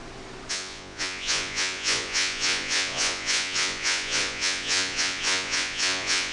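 Jump rope slapping the gym floor in a steady rhythm, about three sharp slaps a second, starting about a second in.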